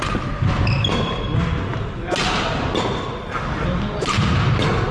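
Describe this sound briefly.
Badminton rackets striking a shuttlecock and players' shoes on a wooden court floor, sharp hits at irregular intervals in a large hall, with voices in the background.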